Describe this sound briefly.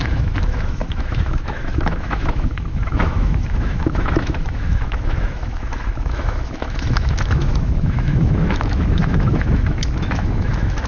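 Mountain bike descending a loose stony forest trail at speed: wind buffeting the microphone as a steady low rumble, with tyres crunching over gravel and the bike rattling in many short clicks and knocks.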